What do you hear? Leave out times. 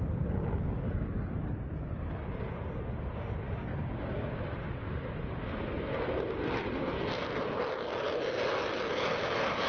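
Lockheed Martin F-35A Lightning II's Pratt & Whitney F135 turbofan in full afterburner on takeoff and climb-out: loud, continuous jet noise.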